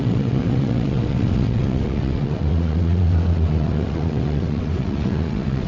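Scania OmniCity double-decker bus under way, heard from on board: a steady diesel engine drone under road rumble. A little over two seconds in, the engine note rises and grows louder for about a second.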